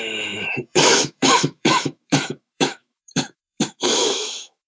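A man's coughing fit: a voiced throat sound, then seven sharp coughs about two a second, the first the loudest, ending in a long rough breath.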